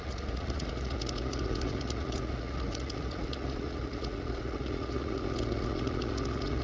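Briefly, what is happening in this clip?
Husqvarna Nuda 900R's parallel-twin engine, heard from on board, running at low road speed and rising in pitch as the bike accelerates.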